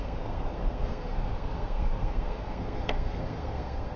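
Diesel engine of the salvage crane running steadily under load during a lift, a continuous rumble. A brief sharp chirp comes about three seconds in.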